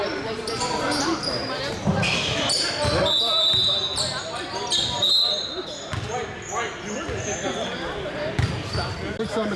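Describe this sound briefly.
Basketballs bouncing on a hardwood gym floor amid the chatter of players and spectators, echoing in a large hall, with a few short high squeaks or whistle blasts.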